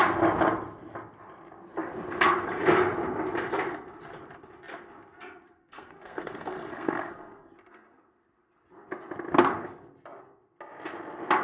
Av. Yves Brunaud, Toulouse, France - metalic vibration 05
métal palisade moving by the action of the wind
+ rubbing of tree branches
Captation : ZOOM H4n